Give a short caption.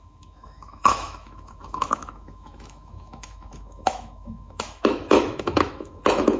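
Close-up crunching of a lump of chalk being bitten and chewed.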